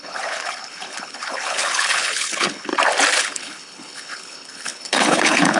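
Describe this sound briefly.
Shallow river water splashing and sloshing in separate bursts as someone wades in it and lifts freshwater mussels out by hand, with a steady high thin drone in the background.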